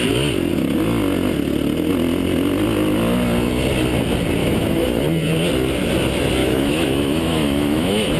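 A KTM 250 SX-F motocross bike's single-cylinder four-stroke engine is heard close up from the rider's chest. It revs up and falls back over and over as the bike is ridden hard around the track.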